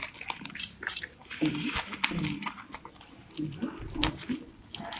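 Black plastic parcel wrap and packing tape crinkling and tearing as it is pulled apart and cut with scissors, in irregular rustles and rips.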